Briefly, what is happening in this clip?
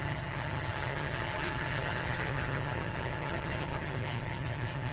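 A motor vehicle driving at a steady pace, with a low engine drone and road rumble. It starts abruptly and stays even throughout.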